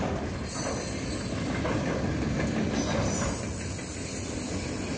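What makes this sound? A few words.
freight train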